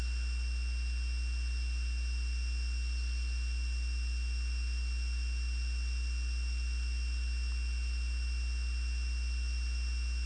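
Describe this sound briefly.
Steady low electrical hum with a faint high-pitched whine above it.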